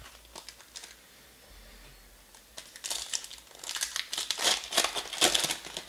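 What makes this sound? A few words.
card pack wrapper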